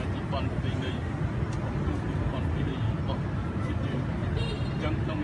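A voice speaking over a loud, steady low rumbling noise.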